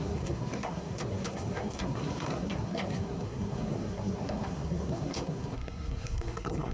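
A body-filler spreader scraping and clicking as fiberglass-reinforced body filler is worked onto a truck bed's cracked corner: a string of short, irregular scrapes and taps. Under them is a steady low hum that stops about five and a half seconds in.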